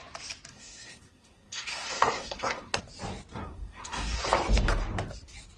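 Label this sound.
book pages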